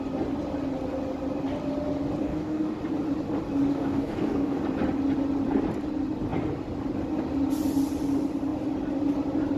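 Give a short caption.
Interior of a Skylink automated people mover (Bombardier Innovia APM 200, rubber-tyred) running along its concrete guideway.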